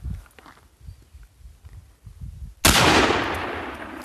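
A single shot from a Heckler & Koch MR762A1 rifle in 7.62×51mm, about three seconds in: one sharp crack followed by a long echo that fades over about a second.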